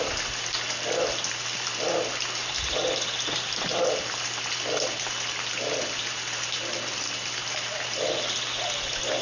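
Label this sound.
howler monkey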